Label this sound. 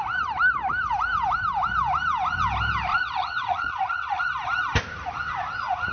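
siren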